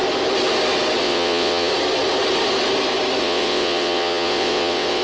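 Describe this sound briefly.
A loud, steady machine-like drone: dense noise with several held tones, unchanging throughout.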